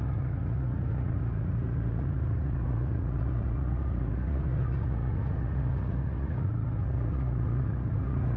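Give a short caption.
Off-road UTV engine running at a steady low speed as the vehicle crawls over a rough, rocky trail.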